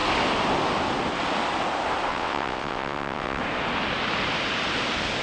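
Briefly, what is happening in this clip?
Waves breaking and washing up a shingle beach.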